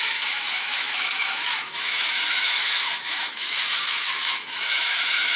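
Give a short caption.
Small motorised can opener running on a can with a steady mechanical whirr of its gear drive. The pitch wavers and the sound dips briefly a few times. The opener is failing to cut the lid open.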